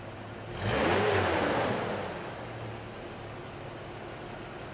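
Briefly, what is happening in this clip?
Freshly restored 1976 Toyota FJ45 pickup's 2F inline-six petrol engine idling steadily.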